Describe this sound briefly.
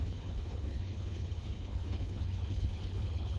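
International DT466E inline-six turbo diesel with a straight-piped exhaust, pulling a bus along at a steady cruise: a loud, steady, deep drone heard from inside the cab.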